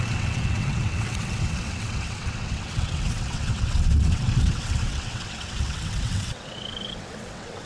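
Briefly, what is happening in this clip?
Wind rumbling and gusting on the microphone outdoors.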